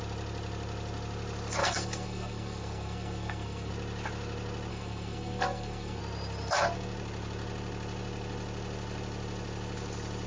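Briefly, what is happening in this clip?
Bobcat T300 skid steer's diesel engine running at a steady speed, with a few short sharp knocks, the loudest one late on.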